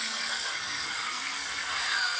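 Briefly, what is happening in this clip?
Electric motors and gearboxes of a Huina radio-controlled model excavator whining as the boom, arm and bucket dig and the upper body swings. The whines shift in pitch and start and stop as each movement begins and ends.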